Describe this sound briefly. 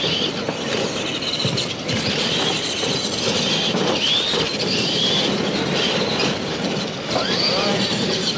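Electric R/C monster trucks racing on dirt: a high-pitched motor and gear whine that rises and falls with the throttle, with sharp knocks now and then.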